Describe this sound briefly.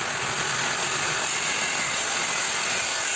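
Clanks and knocks of metal electric-motor parts being handled.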